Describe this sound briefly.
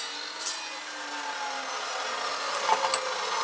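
Abrasive chop saw cutting steel square tubing.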